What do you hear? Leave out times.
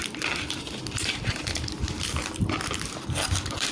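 Plastic-wrapped packets crinkling and crackling as they are handled and pulled out of a cardboard box, with irregular crackles throughout.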